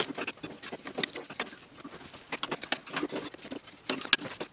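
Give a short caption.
Wrench clicking and rattling on the bolts of a snowmobile's brake assembly as they are undone: a long run of irregular, sharp metal clicks and taps.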